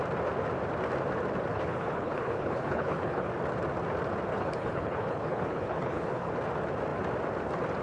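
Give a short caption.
A steady, even rushing noise with no breaks or separate events.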